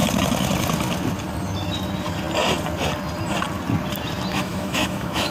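Wild boar rubbing its flank against a tree trunk: a quick rasping scrape lasting about a second near the start. Then scattered small clicks and one short noisy burst as it roots and feeds on scraps on the dirt.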